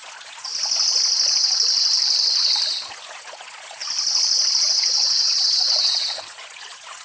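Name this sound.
crested jay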